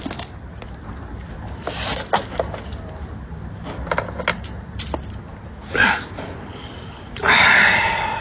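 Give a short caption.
Steel chains and their hooks clinking and jangling in sparse, irregular clicks as they are pulled out of whole roasted chickens.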